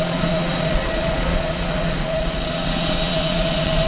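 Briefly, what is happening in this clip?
Dassault Falcon 900 business jet's turbofan engines running at idle on the ground.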